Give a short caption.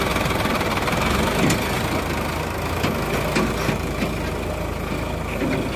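Sonalika DI 60 tractor's diesel engine running steadily while pulling a trolley over rough dirt ground.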